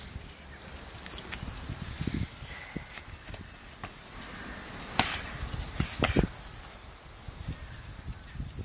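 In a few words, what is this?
boxing gloves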